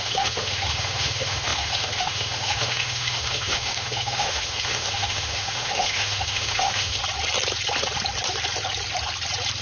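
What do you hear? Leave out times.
Water running and trickling steadily.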